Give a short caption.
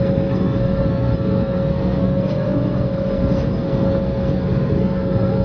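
Jet airliner's engines running at taxi power, heard from inside the cabin after landing: a steady wash of noise with several steady whining tones over it.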